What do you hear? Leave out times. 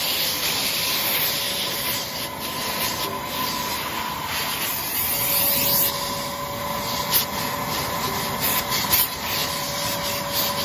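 Armor All vacuum cleaner running with a steady whine while its small brush nozzle scrubs and rubs across fabric car-seat upholstery in uneven strokes.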